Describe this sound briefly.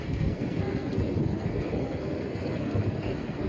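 Wind buffeting the microphone: a heavy, low rumble that rises and falls unevenly.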